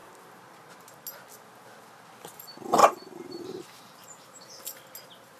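A Boston terrier gives one short, wary bark about two and a half seconds in, trailing into a brief low grumble.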